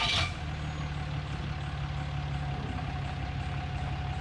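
Pickup truck engine just started: a loud start-up burst that dies away about half a second in, then the engine idles steadily.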